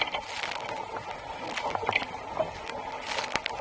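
Spray bursting over a Laser Fun dinghy's deck as it sails fast, hitting the camera in irregular sharp splats over a steady rush of water.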